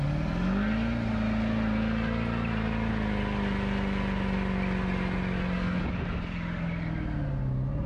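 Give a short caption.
LB7 Duramax 6.6-litre V8 turbodiesel pulling a pickup down the road, heard from inside the cab.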